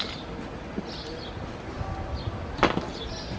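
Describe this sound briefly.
Ford flathead V8 engine being cranked over by its starter in an attempt to start it: a few clicks and knocks.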